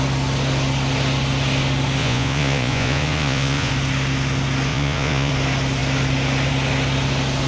Tallinn, Niguliste
workers cleaning a monument with water pressure cleaner
19 April, 10:00